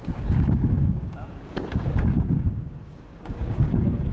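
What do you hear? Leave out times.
Trampoline bed being bounced on by a jumping acrobat.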